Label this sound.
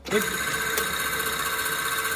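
switchgear mechanism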